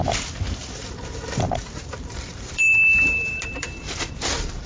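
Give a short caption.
Thin clear plastic bags crinkling and rustling in irregular bursts as hands handle and wrap them around a PVC pipe.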